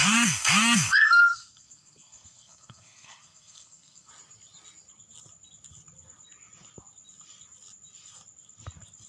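A cat meows twice in quick succession, each call rising and falling in pitch. A short higher squeak follows, and after that there is only faint licking as the kitten washes its paw.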